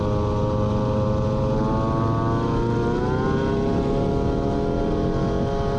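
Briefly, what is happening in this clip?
A moped's small two-stroke engine running at speed under the rider.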